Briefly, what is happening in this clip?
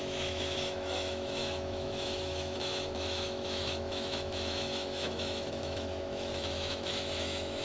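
Pulsed laser cleaner stripping paint and putty from a car panel: a hissing crackle from the beam on the surface, over a steady hum from the machine.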